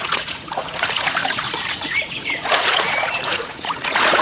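Water splashing close by, with a couple of short bird chirps about halfway through.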